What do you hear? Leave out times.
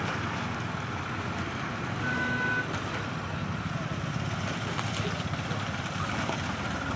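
Slow road traffic: engines of buses, trucks, a tractor and motorcycles running as they pass.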